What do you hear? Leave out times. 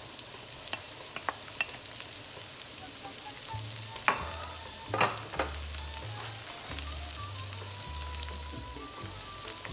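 Chopped onion sizzling in hot oil in a nonstick pan, stirred with a wooden spatula that scrapes and clicks against the pan.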